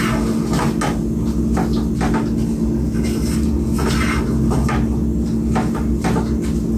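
Wooden spoon stirring and scraping pork in a saucepan: soft, irregular scrapes and light knocks over a steady low hum.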